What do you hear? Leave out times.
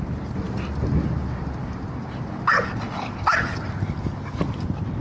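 Pit bull-type dogs playing rough.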